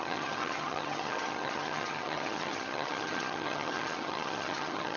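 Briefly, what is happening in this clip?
Heidelberg GTO 52 sheet-fed offset printing press running: a steady, loud mechanical clatter of gears and feeder mechanisms with regular clicks and a thin high tone that comes and goes.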